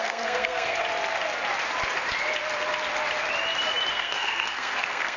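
Audience applauding steadily after the end of a speech.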